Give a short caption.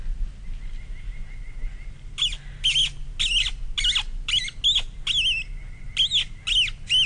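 Mouse-distress squeaks made with the lips.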